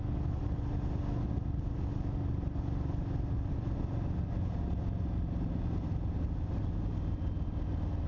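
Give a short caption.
Kawasaki Vulcan 1600 Mean Streak's V-twin engine running at freeway cruising speed, with wind and road rush.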